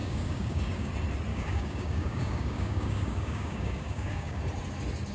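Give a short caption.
Freight train's tank cars and boxcars rolling past close by: a loud, steady rumble and rattle of steel wheels on the rails.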